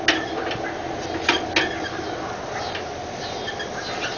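Sharp metal clinks and taps of lawn tractor parts being handled, three in the first two seconds and a few more near the end, over a steady hum.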